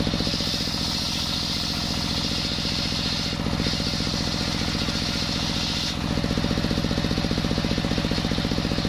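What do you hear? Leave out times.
Stationary single-cylinder diesel engine running steadily, belt-driving a circular saw blade that rips lengthwise through coconut-wood planks.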